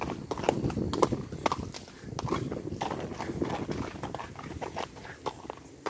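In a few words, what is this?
horse hooves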